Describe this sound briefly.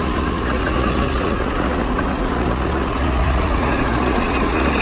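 Heavy diesel earthmoving machinery running steadily: a bulldozer and dump trucks at work. The low engine note shifts a few times.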